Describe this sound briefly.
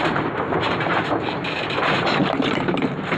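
Cleaning slag off a fresh stick weld: irregular scraping and a few sharp knocks.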